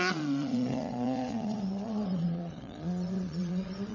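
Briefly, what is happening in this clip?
Ride-on lawn mower engine running hard, its pitch repeatedly sagging and picking back up.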